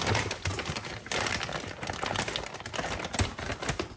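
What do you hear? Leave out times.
Plastic poly mailer bag crinkling and rustling as hands grip and pull at it to open it.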